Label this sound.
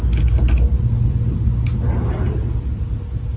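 repair tools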